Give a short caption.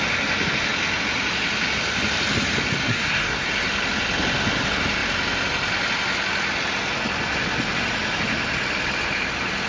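Steady motor-vehicle engine and road noise, continuous throughout with no sharp events.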